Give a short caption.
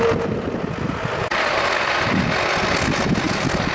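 Truck-mounted hydraulic crane's engine and hydraulics running with steady tones, heard in short cut-together stretches that change abruptly several times, with wind buffeting the microphone.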